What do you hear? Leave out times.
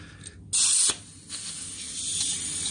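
Compressed air hissing from a pneumatic air chisel's air line: a knock and a click.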